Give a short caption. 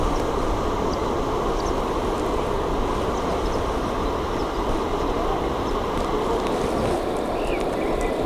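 Steady rushing of flowing river water.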